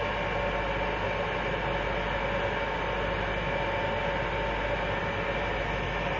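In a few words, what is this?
hair dryer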